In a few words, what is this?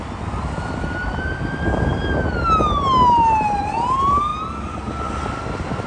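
siren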